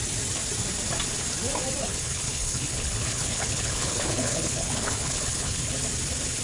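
Steady high-pitched hiss of outdoor ambience, with faint, scattered chatter of people in the background.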